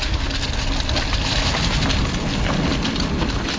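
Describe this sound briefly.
Mountain bike riding along a dirt forest trail.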